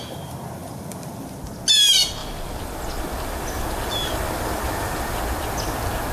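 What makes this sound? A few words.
bird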